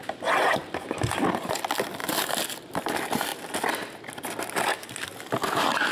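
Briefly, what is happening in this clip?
Hands unwrapping and handling shrink-wrapped cardboard trading-card pack boxes: crinkling plastic wrap and cardboard rubbing and scraping in irregular bursts.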